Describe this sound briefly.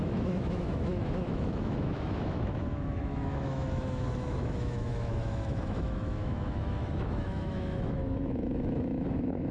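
Yamaha YZ125 two-stroke single-cylinder dirt bike engine, heard from the rider's seat, revving and shifting as it rides along the road. Its pitch climbs and breaks off again and again through the gears.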